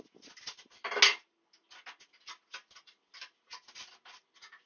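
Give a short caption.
Hand tool scraping and rubbing a plastered wall in irregular strokes, in bursts.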